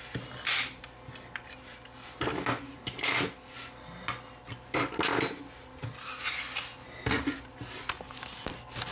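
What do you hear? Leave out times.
Irregular clicks, taps and knocks of a Fluke 12 multimeter being put back together by hand, its circuit board and plastic case parts handled and fitted together.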